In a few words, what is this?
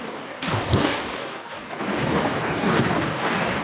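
fish splash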